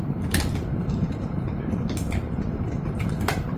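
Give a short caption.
A dog chewing a hard snack: irregular sharp crunches and clicks of teeth cracking on it, over steady low background noise.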